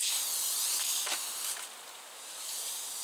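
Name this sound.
footsteps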